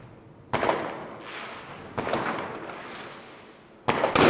bad freienwalde/oder, uchtenhagenstraße: backyard - the city, the country & me: fireworks
fireworks on new year's eve
the city, the country & me: january 1, 2016